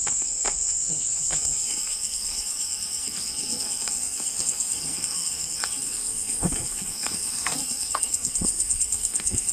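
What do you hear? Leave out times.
Night insects trilling steadily at a high pitch.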